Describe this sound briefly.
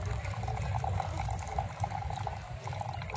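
Warm water poured from a steel tumbler into a half-cut plastic bottle, a steady trickling fill that runs on without a break.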